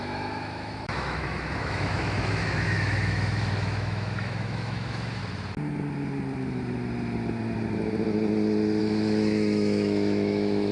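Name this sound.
motorcycle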